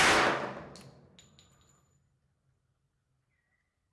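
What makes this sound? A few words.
pistol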